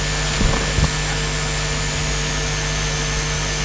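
Steady electrical hum with a faint high-pitched whine, broken by two faint short sounds in the first second or so.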